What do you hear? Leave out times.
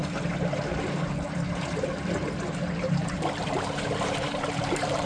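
Water rushing and churning around the leg of a 6 kW ePropulsion electric outboard as the boat motors along, over a steady low hum.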